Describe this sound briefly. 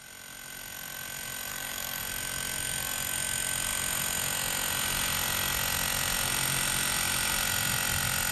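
Milwaukee M18 cordless SDS-Max rotary hammer with a ground-rod driver attachment hammering a 10-foot copper ground rod into the ground.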